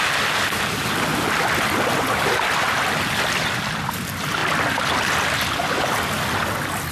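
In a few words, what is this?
sea waves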